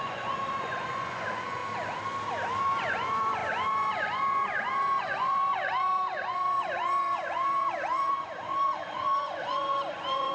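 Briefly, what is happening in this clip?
Fire engine sirens wailing on an emergency response.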